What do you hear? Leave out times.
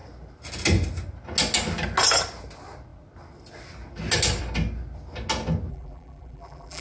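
Socket ratchet being cranked on a leaf-spring spreader under a Model A Ford pickup.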